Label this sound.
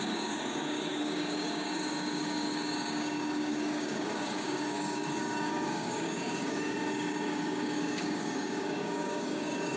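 press brake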